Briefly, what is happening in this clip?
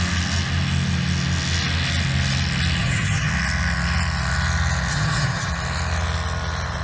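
A Rans S-6ES Coyote II ultralight flies low past with its engine running steadily; the pitch bends as it goes by and the sound eases off somewhat.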